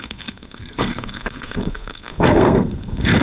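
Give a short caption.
Chex Mix crunched and chewed right up against a wired earbud's inline microphone, a close, uneven run of crunches, clicks and scrapes.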